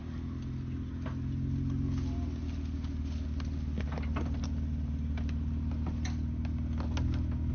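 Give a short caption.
Jeep Wrangler engine revving in surges as the Jeep crawls over trail obstacles, its pitch rising and falling with the throttle.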